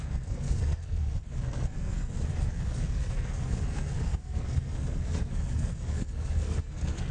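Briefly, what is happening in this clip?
Engine and road noise heard from inside a vehicle driving along a rough dirt road: a loud, steady low rumble with a few brief dips.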